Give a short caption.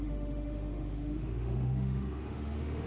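BMW M5 engine running at full load against a water-brake dyno during a controlled RPM sweep.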